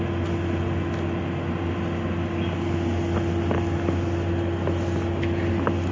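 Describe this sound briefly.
Steady low mechanical hum with a faint steady tone above it, like a fan or appliance running.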